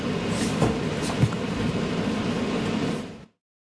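EnviroKlenz air purifier fan running steadily with a couple of light knocks in the first second and a half; the sound cuts off suddenly about three and a half seconds in.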